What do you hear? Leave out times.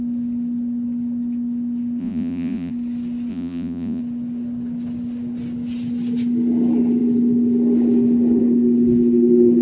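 A steady, unchanging tone over faint noise.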